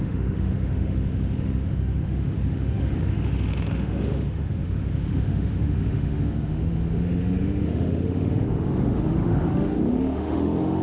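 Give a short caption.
Motorcycle engine running on the move.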